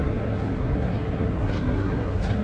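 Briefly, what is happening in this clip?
A motor vehicle running under a steady loud rumble.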